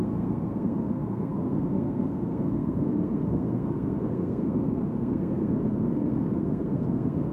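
Honda NT700V's V-twin engine running at a steady cruise, mixed with wind and road noise. It makes an even, dense rumble with a thin steady whine running through it.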